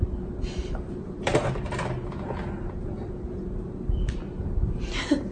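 A few light knocks and scrapes from a clear plastic dog bowl as a Labrador lifts it in its mouth and gets it stuck over its head.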